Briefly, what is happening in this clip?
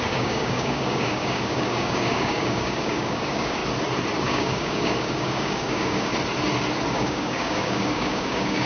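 Heavy rain falling steadily on trees and the ground, a loud, even hiss without let-up.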